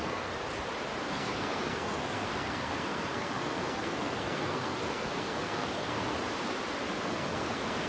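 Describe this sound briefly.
Steady rushing of a fast, wide mountain river, the Katun, heard as an even hiss of water.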